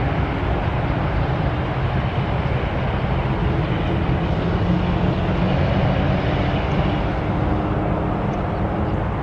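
Boeing 787 airliner's jet engines as it rolls along the runway: a steady jet roar with a faint whine over it, swelling slightly about halfway through.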